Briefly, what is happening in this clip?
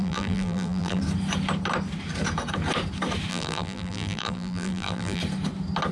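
Wrenches clicking and tapping on the clutch cable adjuster and jam nut of a Harley-Davidson as the adjuster is loosened by hand, in irregular small metal knocks, a few of them louder. A steady low hum runs underneath.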